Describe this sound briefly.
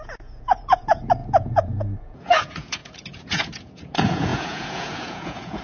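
A cat gives a quick string of about seven short cries.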